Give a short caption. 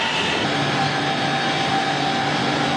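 Slaughterhouse machinery and steel fittings: a steady high metallic squealing.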